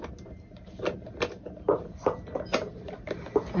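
Metal clinks and clicks of a wrench being fitted onto the axle bolt of a dog wheelchair cart's rear wheel: a handful of sharp, irregular clicks, the loudest about halfway through.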